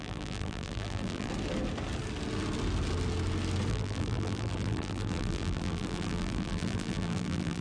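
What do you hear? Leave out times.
Rain hitting the windshield of a car driving on a wet road, heard from inside the cabin.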